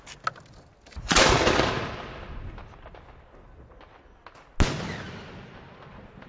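Italian aerial firework shell fired from a mortar tube: a loud launch bang about a second in, then the shell bursting overhead about three and a half seconds later, each with a long echoing tail. Faint scattered cracks of other fireworks are heard between them.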